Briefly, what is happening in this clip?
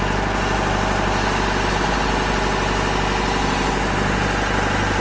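Engine of a self-propelled boom lift running steadily at idle, a constant even hum with no change in speed.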